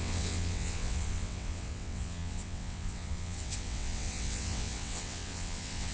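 Low, steady rumble of a car's engine and tyres heard from inside the cabin while driving, with a few faint, scattered light ticks or rattles.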